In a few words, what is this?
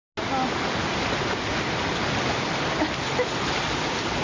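rushing noise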